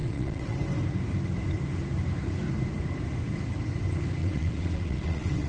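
Steady low mechanical rumble with a faint, thin high-pitched whine running through it.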